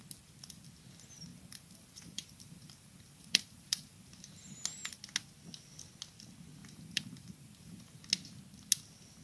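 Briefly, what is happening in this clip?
Wood fire in a metal fire pit crackling quietly, with scattered sharp pops at irregular intervals.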